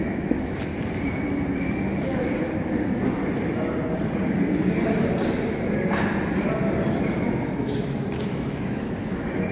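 Indistinct chatter of a group of boys, echoing in a large indoor hall, with scattered light knocks and clicks.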